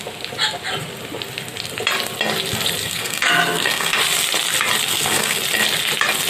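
Chopped cashews and other dry fruits sizzling in a little ghee in an iron kadai, stirred with a spatula that clicks and scrapes against the pan. The sizzling gets louder a few seconds in.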